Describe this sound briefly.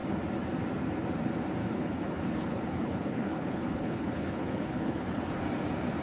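Airliner cabin noise in flight: a steady low drone of engines and rushing air.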